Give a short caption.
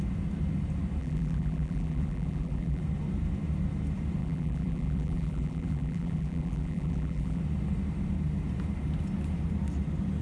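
Steady low rumble inside the cabin of an Airbus A320-232 taxiing on the ground: its IAE V2500 engines at taxi power and the landing gear rolling over the taxiway, with a faint high steady whine on top.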